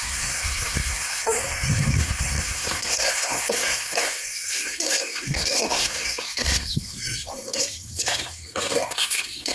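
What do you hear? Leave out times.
Shelled snails sizzling in hot oil and spice paste in a steel kadai.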